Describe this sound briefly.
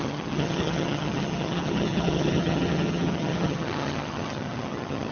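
Sea waves washing onto the shore, with wind blowing on the microphone.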